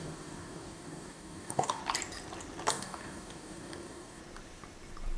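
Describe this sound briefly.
Milk and cream poured from a glass jug into an enamel saucepan, splashing and dripping in two short spells.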